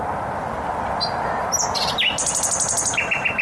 Recording nightingale singing in bushes close to noisy motorway. Recorder: Olympus LS-11